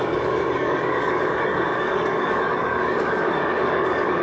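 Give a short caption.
A G-scale model diesel locomotive running, heard close up from a camera riding on the train. Its onboard sound unit plays a steady diesel-engine drone over the rolling noise of the train on the track.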